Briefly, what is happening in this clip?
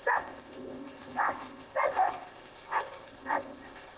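Hunting dog barking in short, irregular barks, sometimes three or four in quick succession, as it holds a wounded fox.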